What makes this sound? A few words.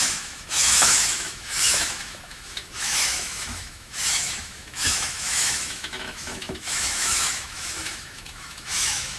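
servo motor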